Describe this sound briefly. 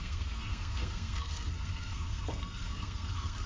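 Steady rush of running water.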